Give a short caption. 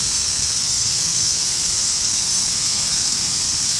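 Steady high hiss over a low, fluttering rumble of wind on the microphone.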